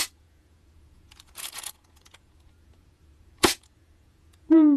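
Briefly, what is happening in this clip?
Plastic bag rustling and a couple of sharp snaps as a rubber band is wrapped around the bunched-up excess of the bag on a plastic-cup vortex cannon.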